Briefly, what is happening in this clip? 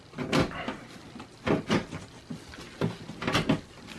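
Metal side cover of a Dell OptiPlex 980 desktop case being lowered onto the chassis and pressed shut: a series of sharp clicks and knocks of metal on metal.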